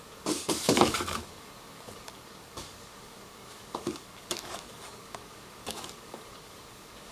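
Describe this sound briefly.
Scattered light scratches, taps and rustles of cats pawing and batting at a cardboard box.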